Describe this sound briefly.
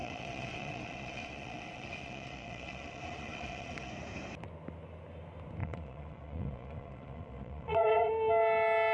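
A Vietnam Railways passenger train passes close by: wheels clattering on the rails, a steady rumble and a high, steady whine.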